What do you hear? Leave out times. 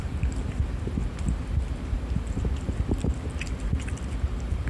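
A cat biting and chewing at a soft bread roll close to the microphone: irregular soft low thumps and small clicks of nibbling over a low rumble.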